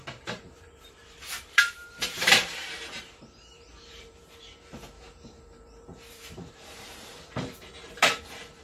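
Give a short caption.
Knocks and clatter of a long metal ruler being set down and shifted on a wooden board.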